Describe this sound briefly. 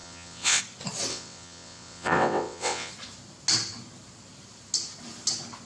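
Kitchenware being handled around a steel wok: a series of sharp clinks and knocks of utensils and containers.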